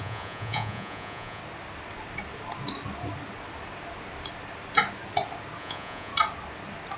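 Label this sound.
computer mouse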